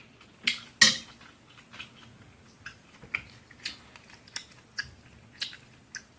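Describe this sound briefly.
A person eating from a metal pot.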